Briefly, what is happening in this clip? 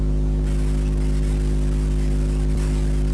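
Steady low electrical hum with faint hiss: room tone with no distinct events.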